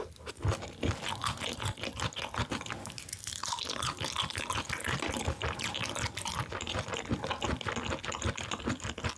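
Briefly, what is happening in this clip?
Close-miked chewing and crunching of grilled mullet gizzard, with a few brief pauses between mouthfuls.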